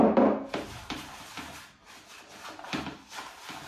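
Hands mixing damp, fine groundbait in a plastic box: irregular rubbing and scraping, loudest just after the start and again about three seconds in.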